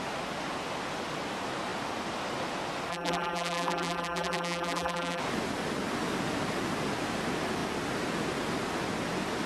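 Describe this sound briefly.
Water pouring over a river weir.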